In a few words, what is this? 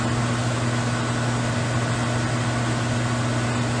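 microwave oven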